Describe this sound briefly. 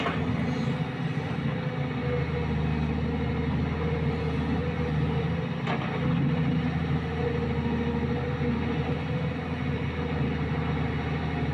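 Kobelco hydraulic excavator's diesel engine running steadily as it digs sand and swings to load a dump truck, with a few short sharp clanks and scrapes.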